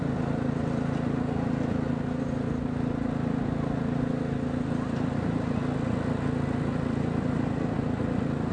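Small engine running at a steady speed, a constant drone that does not rise or fall.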